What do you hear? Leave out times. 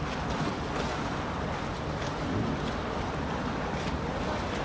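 Steady rushing outdoor noise of wind and water.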